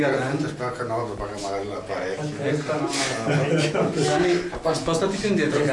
Valdidentro SO, Italia - shepherd and cheese
Province of Sondrio, Italy, 19 August 2012